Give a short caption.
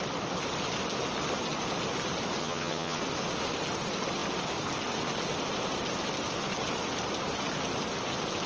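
Steady rain falling.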